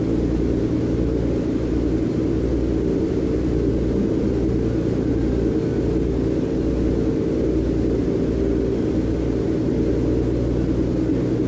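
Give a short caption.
A fishing boat's engine idling steadily: a low rumble with a regular throb.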